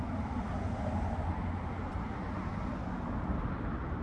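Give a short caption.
Road traffic.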